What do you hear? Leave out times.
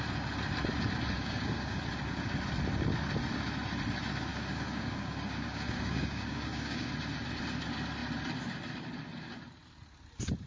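Massey Ferguson MF 260's turbocharged diesel engine running steadily under load as the tractor pulls a reaper through standing wheat.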